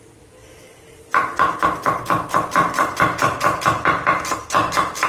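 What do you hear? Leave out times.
Kitchen knife chopping an onion on a cutting board.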